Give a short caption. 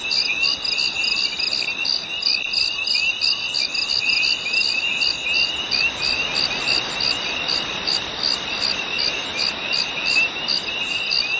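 Crickets chirping in a steady summer night chorus.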